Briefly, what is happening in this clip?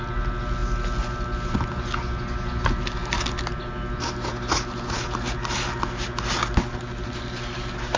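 Cardboard shipping box being handled and opened: scattered scrapes, rustles and small clicks.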